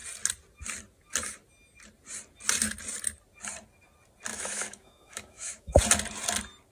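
LEGO Mindstorms Robot Inventor robot solving a Rubik's cube: a string of short, irregular scraping clicks as its motors turn the cube and twist its layers, with one brief falling whine about five and a half seconds in. Faint and choppy, heard through a video call.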